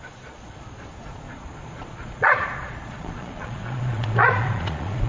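A dog barks twice, two single loud barks about two seconds apart. A low steady hum sets in between them and keeps going.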